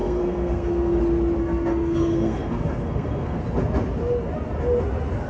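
Running noise inside the cab of a 5300-series electric commuter train: wheel and rail rumble with a steady electric motor whine that slowly falls in pitch and stops about two and a half seconds in. A short high beep sounds near the middle, and a few sharp clicks of wheels over rail joints follow, while another train passes on the next track.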